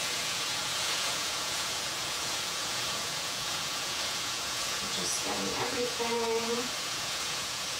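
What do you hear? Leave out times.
Sausage pieces and broccoli florets sizzling steadily in a frying pan as the sausage is flipped over after browning on the first side, with occasional light clicks of the cooking utensil against the pan.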